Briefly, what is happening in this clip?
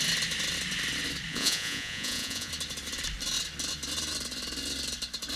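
Husqvarna WR250 two-stroke enduro motorcycle being ridden off-road.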